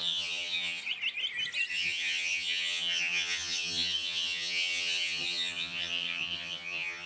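Caged cucak hijau (greater green leafbirds) singing loudly at once, a continuous dense tangle of rapid, high-pitched warbling, trills and whistles from several birds overlapping.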